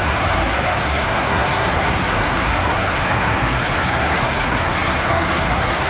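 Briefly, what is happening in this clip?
Heavy diesel engines of a school bus and trucks idling with a steady low rumble, with faint voices in the background.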